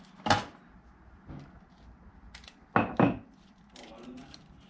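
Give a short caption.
Small metallic clicks and scrapes of a screwdriver working at the main jet of a dirt bike carburetor, with a few louder knocks of metal.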